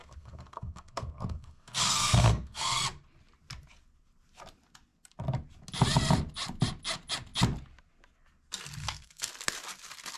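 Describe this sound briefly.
Red Milwaukee cordless driver running in several short spurts as it drives the mounting screws of a replacement receptacle into the outlet box, with handling clicks between spurts.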